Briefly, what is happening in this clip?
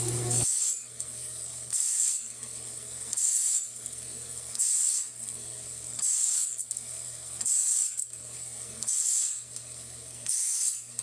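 An automatic bandsaw-blade sharpener grinding a sawmill band blade.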